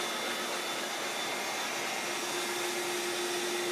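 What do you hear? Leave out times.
Shop vac running steadily, supplying the air that drives a wooden reciprocating air engine: a loud, even rush with a high whine.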